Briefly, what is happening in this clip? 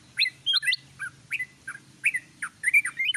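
Bird-lure recording of yellow-vented bulbuls (trucukan) mixed with kutilang emas.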